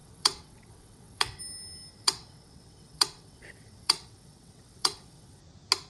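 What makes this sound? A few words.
metronome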